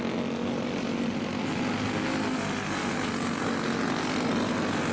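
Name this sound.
race car engine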